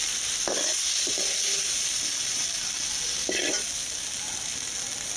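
Oil sizzling steadily in a hot pan as fried tomato pieces are scooped out, with a few short knocks of the spatula against the pan; the sizzle eases a little toward the end.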